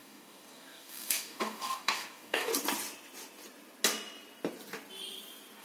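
Cookware and utensils being handled at the stove: a short run of sharp clinks and knocks at irregular intervals, some with a brief metallic ring.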